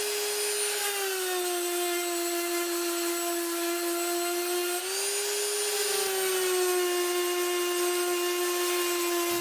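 Random orbital sander running, a steady motor whine sanding the faces of end-grain branch slices. Its pitch drops slightly about a second in, rises briefly around the middle and drops again, then cuts off near the end.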